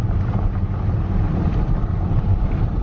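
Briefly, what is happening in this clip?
A car in motion heard from inside the cabin: a loud, steady rumble of road and wind noise.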